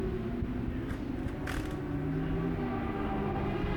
bob smith spring cup ... classic superbikes practice ... luhd pm-01 mics to zoom h5 ...